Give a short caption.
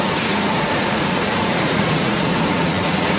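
Rotary drum wood shavings dryer and its conveyors running: a steady mechanical din of motors and moving machinery, with a few faint steady hums in it.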